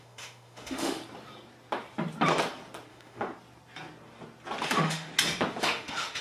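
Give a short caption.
Office chair being torn apart and knocked about by a tiger cub: irregular clatter, knocks and scraping of the chair's plastic and metal parts.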